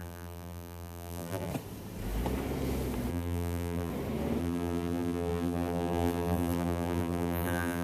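Car heard from inside the cabin, idling quietly at a standstill, then pulling away from about two and a half seconds in, with engine and road noise rising and holding as it gathers speed. There is a short click just before it moves off.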